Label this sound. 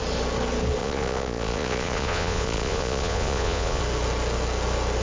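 room tone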